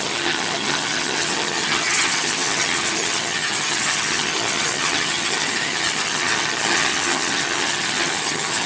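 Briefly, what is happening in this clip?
Container flat wagons of a long freight train rolling steadily past at close range: steel wheels running on the rails with continuous rattle and clatter.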